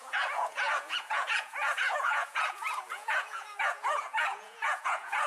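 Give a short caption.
A pack of hunting dogs barking and yelping, many short calls overlapping in quick succession.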